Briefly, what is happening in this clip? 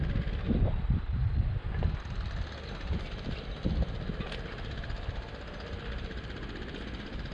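Wind buffeting the microphone in gusts: a low rumble that rises and falls unevenly.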